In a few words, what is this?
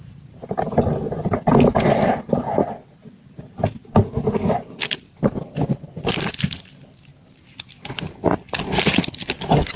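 plastic bag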